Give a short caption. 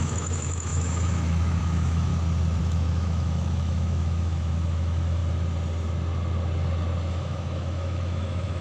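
Heavy truck engines running in a steady low drone, with motorcycle engines among them.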